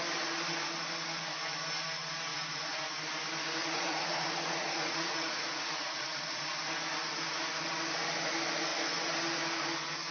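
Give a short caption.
F450 quadcopter's four brushless motors and propellers.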